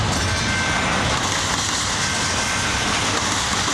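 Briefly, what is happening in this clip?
Double-stack intermodal freight cars rolling past, their steel wheels rumbling and clattering steadily on the rails.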